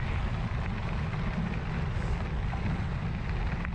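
Steady low wind rumble buffeting the microphone of a camera moving along a trail ride.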